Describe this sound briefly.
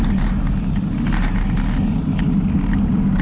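Heavy, steady rumble of travelling over a rough surface, with frequent rattling clicks and knocks throughout.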